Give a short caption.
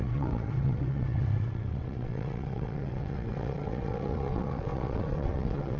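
Small motorcycle's engine running steadily while riding, heard from the rider's camera with road and wind noise.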